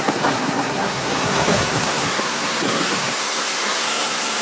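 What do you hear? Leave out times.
Water blasting at high pressure from a sheared-off fire hydrant, flowing at an estimated 2000 gallons a minute: a loud, steady rushing, with spray coming down like heavy rain.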